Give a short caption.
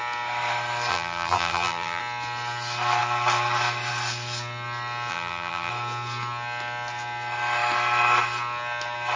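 Corded electric hair clippers running with a steady buzz while cutting hair on the side of the head, growing louder and rougher several times as the blades bite into the hair.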